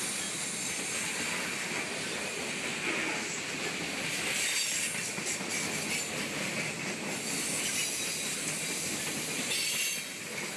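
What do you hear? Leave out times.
Freight cars rolling past at close range: steel wheels clattering and rumbling on the rails, with a few brief high-pitched wheel squeals.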